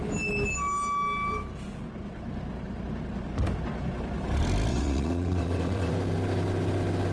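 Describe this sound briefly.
Diesel engine of a 1982 American LaFrance CTC garbage truck running as the truck pulls away and changes speed.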